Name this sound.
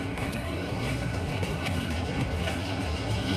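freight train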